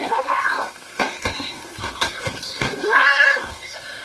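Domestic cat meowing twice, each call rising then falling in pitch and lasting under a second, the second near the end. A few short clicks fall between the two meows.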